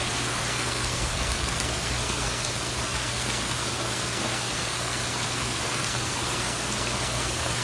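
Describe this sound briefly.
Heavy rain falling steadily on a yard and wooden deck during a severe thunderstorm.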